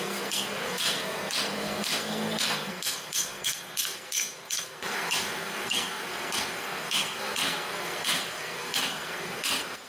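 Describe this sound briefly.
Hand hammer striking red-hot spring steel on an anvil, forging a sword blade.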